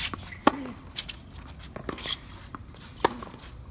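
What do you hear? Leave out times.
Tennis rally on a hard court.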